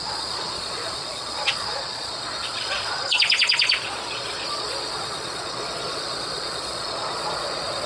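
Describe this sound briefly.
Scarlet-headed blackbird calling.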